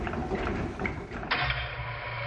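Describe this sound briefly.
Designed title sound of sand trickling over metal gears, a dense grainy crackle of many small ticks.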